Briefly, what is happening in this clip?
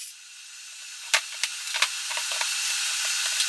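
MIG welder tack-welding threaded bungs into a lower control arm.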